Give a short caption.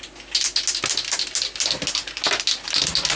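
Plastic marker pens clicking and clattering as a yellow Posca paint marker is fetched from a pen pot: a few separate clicks.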